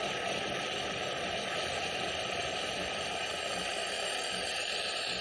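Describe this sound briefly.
Mr. Coffee espresso and cappuccino machine frothing milk with steam: a steady hiss as frothed milk pours from its spout into the cup.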